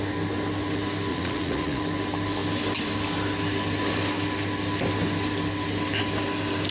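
Steady electric hum of the motor turning a whole-pig roasting spit over a charcoal trough, with two faint clicks midway.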